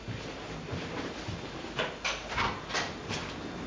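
A run of sharp clicks and knocks, about five in a second and a half, over a low rumbling room background.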